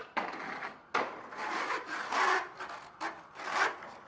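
Skateboard popping a trick with a sharp snap, then landing with a louder clack about a second in. The wheels then roll over brick pavers with a rough, swelling rumble.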